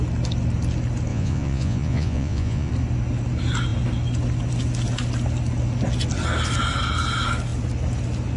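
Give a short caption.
A dog chewing and mouthing pieces of gompi seaweed from a hand: faint, scattered wet clicks and smacks over a steady low hum.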